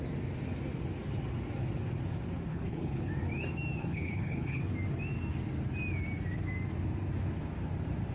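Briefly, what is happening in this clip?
Steady low rumble of outdoor street noise.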